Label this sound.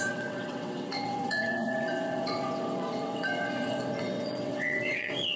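wind chime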